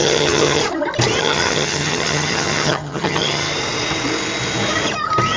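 Small electric food processor motor running in three short runs with brief breaks, grinding Cheetos into crumbs; each run starts with a whine that climbs and then holds steady.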